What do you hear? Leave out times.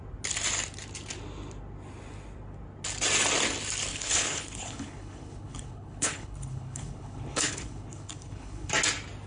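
Audio-Technica ATH-M50x headphones and their cables being handled on a table: rustling, with scattered sharp clicks and knocks of the plastic parts and plugs, over a faint low hum.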